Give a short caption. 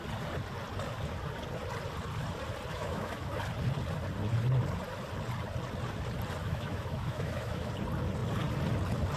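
Steady wind noise on the microphone over a harbour-water wash.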